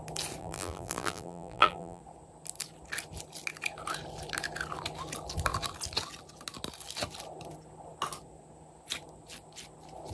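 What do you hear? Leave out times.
Thin plastic container of glittery slime crackling and clicking as it is squeezed.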